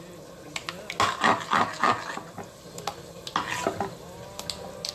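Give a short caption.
A metal ladle stirring crêpe batter in a glass bowl, with irregular clinks and scrapes against the glass.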